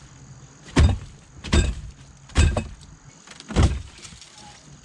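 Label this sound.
knocking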